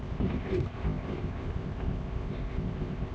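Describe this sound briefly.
Bicycle rolling over paved sidewalk tiles, a steady low rumble of tyres and vibration picked up by a bike-mounted action camera.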